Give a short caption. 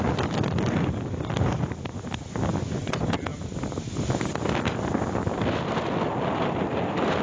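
Loud wind buffeting a phone's microphone: a rough rushing rumble that swells and fades in gusts.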